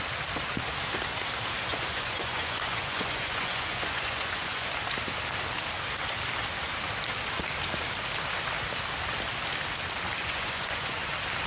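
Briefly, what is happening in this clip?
Steady rain falling on stones, leaves and puddles: an even patter with scattered louder drops.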